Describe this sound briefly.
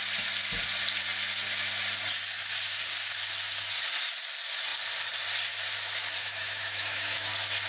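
Sliced garlic and finely chopped onion sizzling in hot oil in a frying pan as they are stirred with a silicone spatula.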